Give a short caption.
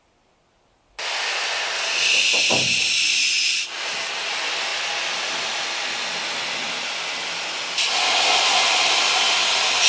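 Steady hiss of air-powered spraying.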